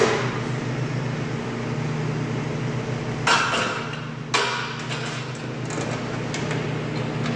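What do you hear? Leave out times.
Scattered metal clanks and knocks as parts of a meat band saw, its stainless steel table and blade guide, are handled and fitted into place.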